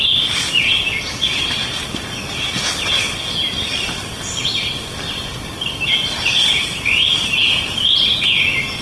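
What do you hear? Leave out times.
Forest songbirds singing, with short chirping phrases repeating over a steady background hiss.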